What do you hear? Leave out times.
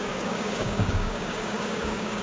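Swarm of honey bees buzzing in a steady, dense hum while a bee package is being hived. There are a few faint low thumps underneath.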